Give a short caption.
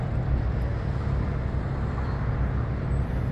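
Street traffic rumble with indistinct voices.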